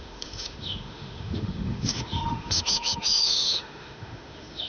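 Small birds chirping in the background. About two and a half seconds in there is a short, loud rustling hiss lasting about a second.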